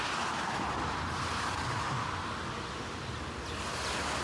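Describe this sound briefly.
Traffic on a multi-lane city road: vehicles passing one after another.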